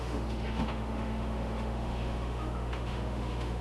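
Steady low room hum, with a few faint clicks from a small glass vial and glass bottle being handled as the vial is opened and brought to the bottle's mouth.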